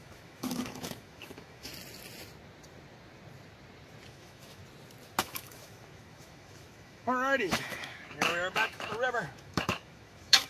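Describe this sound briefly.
A faint steady outdoor background broken by a few scattered sharp knocks and crunches.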